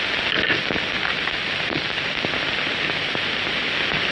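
Hiss and crackle of a worn 1930s optical film soundtrack, with scattered clicks and pops and a louder cluster of them about half a second in.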